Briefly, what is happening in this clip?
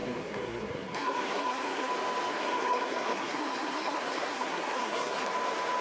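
Ex-JR Central 371 series cars being hauled unpowered on a kōshu delivery, rolling past.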